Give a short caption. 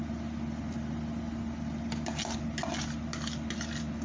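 Beaten egg poured into hot oil in a frying pan.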